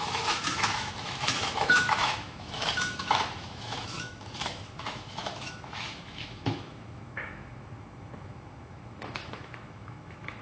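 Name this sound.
ice cubes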